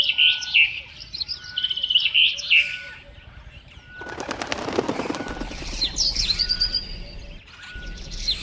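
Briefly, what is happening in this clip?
Small songbirds chirping and calling in quick, varied short notes, with a faint, evenly repeated note underneath.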